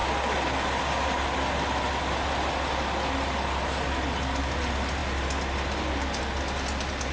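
KiHa 47 diesel railcar idling while standing at the platform: a steady low engine hum, with a few faint light ticks in the second half.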